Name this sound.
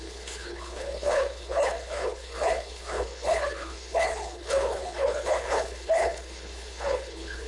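dog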